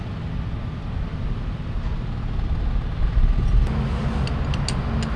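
A steady low machinery rumble, joined at about two-thirds through by a steady hum, with a few light metallic clicks near the end as an adjustable wrench is fitted onto the bolts of a pipe facing machine's eccentric arm.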